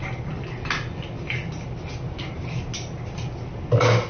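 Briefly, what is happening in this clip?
Kitchen scissors snipping the fins off a whole red snapper: a scatter of short clicks and snips.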